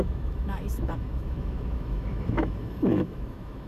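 A car driving on a snow-covered road, heard from inside the cabin as a steady low engine and tyre noise that eases slightly near the end, with a few short vocal exclamations over it.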